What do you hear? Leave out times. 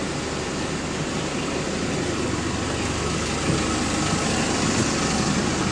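Steady running noise of a double-decker bus heard from inside the passenger cabin.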